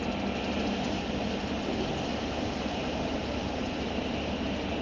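Aerial ladder truck's engine and hydraulic drive running with a steady low drone while the raised ladder swings, heard from the top of the ladder.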